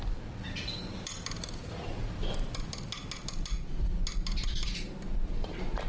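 Small metal engine parts and a hand tool clinking and clicking against a grass-cutter engine's crankcase during hand assembly, in several quick runs of clicks.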